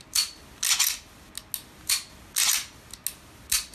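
Archon Type B 9mm pistol being function-checked by hand: its slide and trigger give about nine sharp metallic clicks and snaps, spaced irregularly. The gun passes the check: it works as it should after reassembly.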